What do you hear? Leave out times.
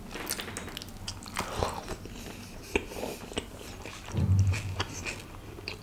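Close-miked eating sounds: a man chewing meat with his mouth, with wet smacks and short clicks at irregular moments, and food torn by hand.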